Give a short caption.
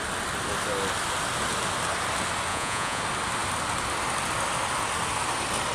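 Model trains running on the layout.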